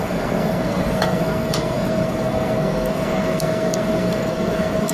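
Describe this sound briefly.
Steady machine hum with a constant whine, with scattered light clicks and taps of bolts and a hand tool being handled at the motorcycle's engine cover.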